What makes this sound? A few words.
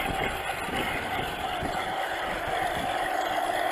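model boat engine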